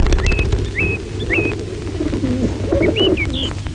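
Birds chirping: short, upturned chirps repeated about every half second over a faint background. A run of clicks fades out in the first half second.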